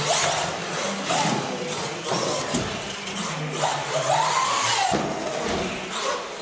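Electric 1/10-scale RC off-road buggy, a Durango DEX410, running on a carpet track: its motor whine rises and falls with the throttle over tyre and drivetrain noise, with one rising whine that cuts off sharply about four and a half seconds in.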